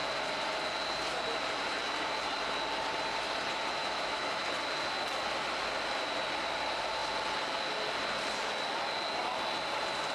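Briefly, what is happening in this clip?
Machinery of a PVC foam board production line running: a steady, loud factory drone with a constant high whine over it.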